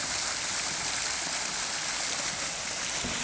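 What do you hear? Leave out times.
Fountain jets splashing into a shallow pool.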